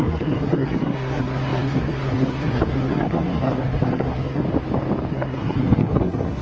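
Wind buffeting the microphone over steady engine noise, with a steady low engine hum from about half a second in until about five seconds in.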